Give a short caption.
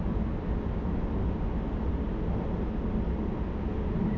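Steady running noise of the JR Hokkaido Hakodate Liner electric train heard from inside the passenger car, low and even.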